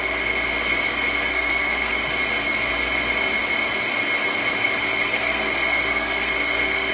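Steady machine noise from the background: an even whirring hiss with a constant high-pitched whine that does not change.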